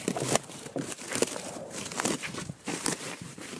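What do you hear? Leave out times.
Plastic stretch wrap being cut open and pulled off by hand, crinkling and tearing in a dense, irregular run of crackles.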